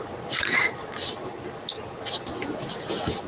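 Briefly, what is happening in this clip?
Mostly near silence, broken by a few faint rustles and taps of cardstock being handled and pressed down by hand.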